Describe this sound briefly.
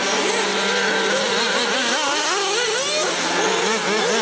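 Several radio-controlled off-road buggies racing, their small motors whining and revving up and down in overlapping pitches.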